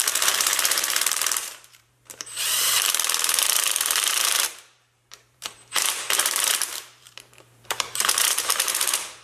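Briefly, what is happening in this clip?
Cordless impact driver with a 10 mm socket run-down bolts, in about six short bursts of rapid hammering rattle with brief pauses between them. The bolts fasten a wiper motor to its linkage bracket. The first burst starts with a whine as the motor spins up.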